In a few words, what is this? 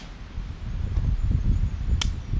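wood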